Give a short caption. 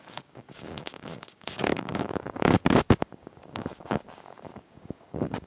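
Handheld phone camera being moved about: irregular rustling and crackling rubbing on the microphone.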